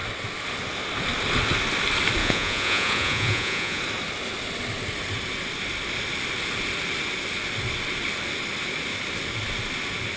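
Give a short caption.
Rushing whitewater of a steep boulder creek heard from a canoe running the rapids.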